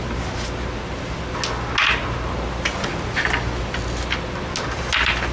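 Wooden crokinole discs being shot across the board and clacking against other discs and pegs: two loud double clacks about two and five seconds in, with lighter clicks between.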